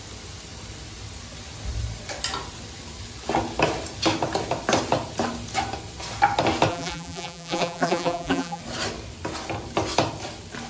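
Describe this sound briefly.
Wooden spatula stirring chicken fry in a nonstick kadai.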